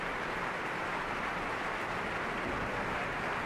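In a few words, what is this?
audience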